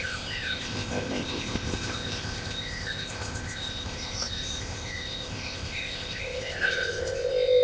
Calm atmosphere with turtledoves and crickets recorded in early-morning in Atlantic forest during winter in Brazil (Serrinha do Alambari)recorded with ORTF Schoeps microphones in Sound-devices Mixpre-6